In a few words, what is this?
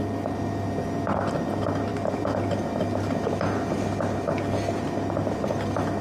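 cooking pot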